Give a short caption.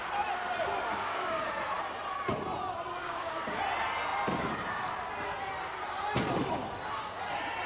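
Wrestlers being slammed onto the ring canvas.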